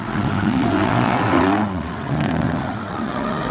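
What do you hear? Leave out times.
Drift cars' engines revving hard, the pitch swinging up and down over and over as the throttle is worked through the slides, with tyres skidding on wet pavement.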